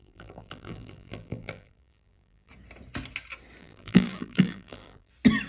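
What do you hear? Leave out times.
Screwdriver and hands working screws out of a telephone's plastic base to free its metal bell: irregular clicks, scrapes and small knocks.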